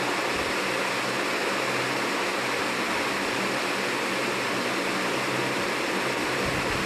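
Steady, even outdoor background hiss with a faint low hum underneath and a few soft low bumps.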